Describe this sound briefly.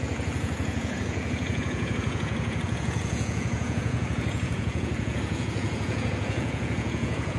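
An engine running steadily with a continuous low hum.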